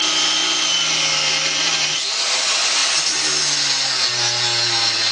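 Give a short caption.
Angle grinder cutting through a steel lawnmower blade.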